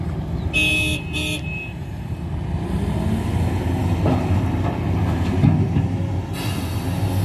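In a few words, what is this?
excavator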